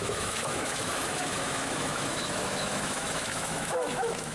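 Lifted Mercedes G-Class off-roader on oversized mud tyres crawling through fallen branches and brush: the engine runs under load over a dense crackle of twigs and branches snapping and scraping under the tyres and bodywork. A brief voice-like cry stands out about three and a half seconds in.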